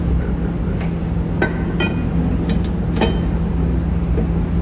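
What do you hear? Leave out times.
Kitchenware clinking.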